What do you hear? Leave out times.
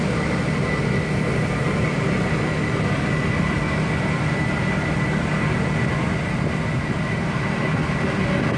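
Offshore vessel's engines running steadily as the boat steams in rough sea: a deep drone with a thin, steady high whine over it and the rush of wind and water.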